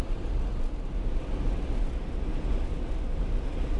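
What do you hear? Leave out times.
Steady low rumble of a car's engine and tyres at road speed, heard from inside the cabin.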